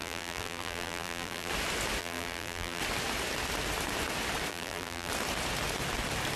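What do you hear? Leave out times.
Light drizzle pattering steadily on surfaces.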